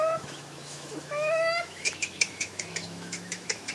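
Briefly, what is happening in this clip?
Domestic hens calling.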